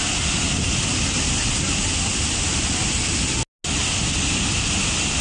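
Large waterfall pouring onto rocks: a steady, loud rush of falling water, broken by a momentary drop to silence about three and a half seconds in.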